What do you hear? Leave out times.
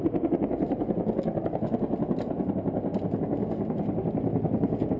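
Helicopter rotor chop, a steady fast throbbing.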